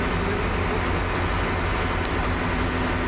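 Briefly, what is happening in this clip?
A heavy engine idling steadily, with a low hum that doesn't change.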